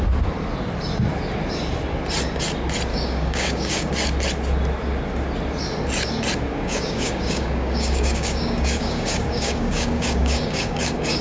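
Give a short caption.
Hand nail file rasping over a gel nail extension in repeated back-and-forth strokes.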